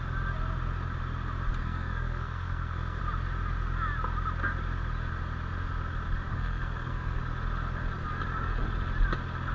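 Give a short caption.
Motorcycle engine idling and pulling away at low speed, a steady low drone throughout.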